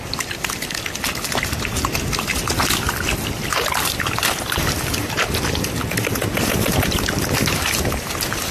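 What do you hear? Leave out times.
Small pug-mix dogs sniffing and snorting as they nose through wet tidal mud, among scattered squelching, clicking steps in the mud.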